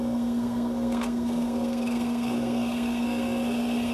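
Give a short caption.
A drill press and dust collector running with a steady hum.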